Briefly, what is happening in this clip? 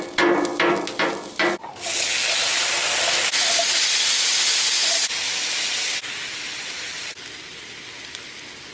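Cooking on a hot steel flat-top griddle.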